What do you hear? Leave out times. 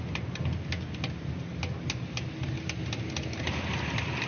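Hand-pumped 30-ton hydraulic bottle jack giving many sharp, irregular metallic clicks as its ram rises, over a steady low engine-like hum.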